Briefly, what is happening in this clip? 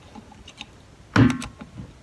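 Small metal clicks and scrapes of a hex key and screw being worked on a metal djembe rope-pulling tool.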